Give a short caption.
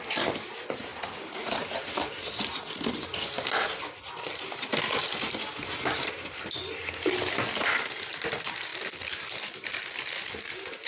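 Cardboard box being opened and unpacked by hand: flaps and inserts rustling, scraping and crinkling, with irregular sharp clicks and knocks.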